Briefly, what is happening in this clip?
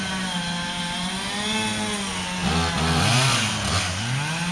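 Chainsaw running.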